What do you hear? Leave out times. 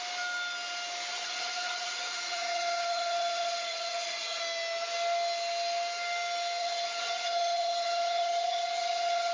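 Handheld electric router running at high speed and cutting along the edge of an oak slab: a steady high whine over a hiss of cutting, dipping slightly in pitch a few times as the bit takes the wood.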